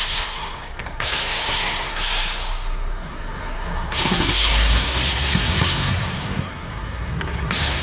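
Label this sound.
electric screwdriver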